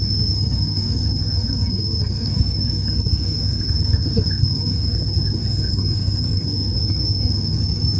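Steady cabin drone of an ATR 72's twin turboprop engines and propellers in flight: a deep, even hum with a thin high whistle held over it.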